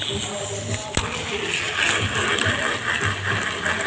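One sharp click about a second in, over faint steady outdoor background noise.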